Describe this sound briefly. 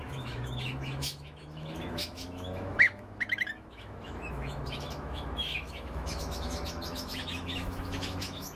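Pet birds chirping in a room, with many short high calls and scattered clicks.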